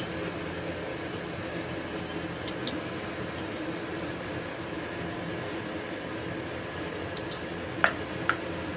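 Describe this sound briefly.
Steel spoon clinking lightly against a glass bowl while beaten egg mixture is stirred and spooned out.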